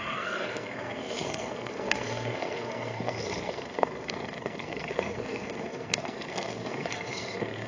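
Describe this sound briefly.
RC rock crawler running on its brushed electric motor: a gear-drivetrain whine that comes and goes with the throttle, with grit and small stones crackling under its Pro-Line Hyrax tyres as it crawls over sand and rock.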